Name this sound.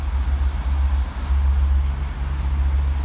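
diesel locomotive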